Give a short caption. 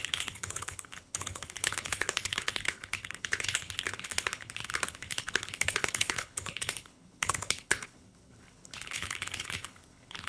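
Fast typing on a Polaris 60% mechanical keyboard with an aluminium plate, foam inside and ePBT Dolch keycaps: a dense run of key clacks as different switch types are played in turn.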